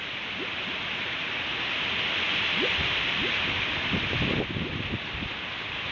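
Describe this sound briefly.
Heavy tropical rain pouring down on lawn and trees as a dense, steady hiss.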